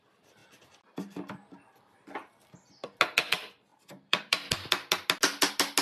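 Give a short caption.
Bursts of rapid, sharp metallic taps and clinks from hand-tool work.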